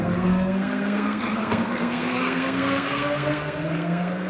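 Sports car engines accelerating past on a race circuit's main straight. One engine's pitch rises steadily for about three and a half seconds, then a second car's engine comes in and rises near the end.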